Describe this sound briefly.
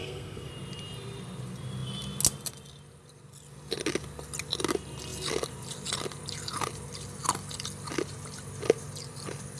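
Crunchy bites and chewing of chunks of freezer frost ice: many sharp, irregular crunches, over a steady low hum.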